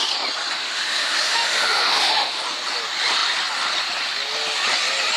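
Radio-controlled off-road buggies racing: a steady hiss of their motors and tyres that swells and fades as the cars move around the track.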